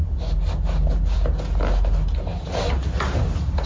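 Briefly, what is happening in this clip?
Socked feet slipping into fluffy slippers and shuffling on a laminate wood floor: soft irregular scuffs and light taps over a low steady room hum.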